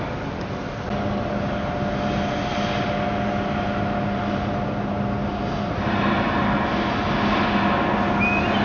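Steady mechanical drone with a low and a mid hum, growing louder in two steps, with a high whine coming in near the end.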